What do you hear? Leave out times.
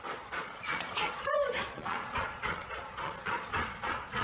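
Golden retriever whining, three short whines that fall in pitch.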